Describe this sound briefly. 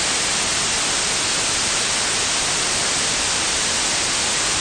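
Steady, unchanging white noise: an even, bright hiss with most of its weight in the high end.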